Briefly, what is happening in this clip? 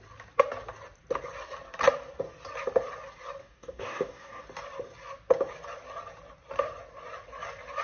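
Wooden spatula stirring and scraping around a metal pot of bubbling liquid, knocking against the pot's sides and bottom at irregular moments.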